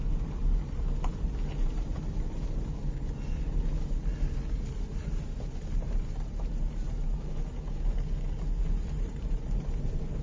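Car driving slowly along a gravel dirt track, heard from inside the cabin: a steady low rumble of the engine and the tyres on gravel, with a few faint clicks.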